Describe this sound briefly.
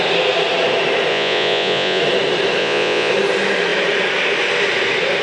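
Electric go-karts running on an indoor concrete track: a steady hum under higher motor whines that rise and fall as karts accelerate and pass.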